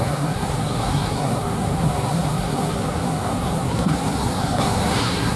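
Steady low mechanical hum with a few faint ticks and one sharper click about four seconds in.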